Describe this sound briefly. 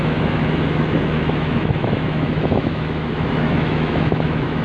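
Engine of a rail work vehicle running steadily with a low hum as it travels along the track, with wind buffeting the microphone.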